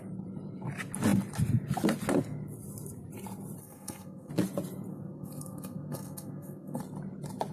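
Light handling sounds: scattered soft clicks and crackles as dry moss is pressed into the gaps between glued-on birch bark pieces, with the sharpest click a little over two seconds in. A faint low hum runs underneath.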